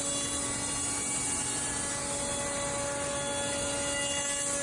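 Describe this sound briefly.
CNC router spindle cutting a cypress block with a router bit: a loud, steady high whine over cutting noise.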